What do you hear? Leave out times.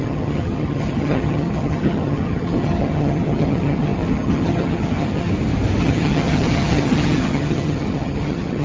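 New York City subway train heard from inside the car as it rolls along the track.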